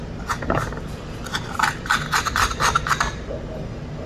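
A serrated metal blade scraping and smearing paste across a wooden board in quick short strokes, about three or four a second, stopping shortly before the end.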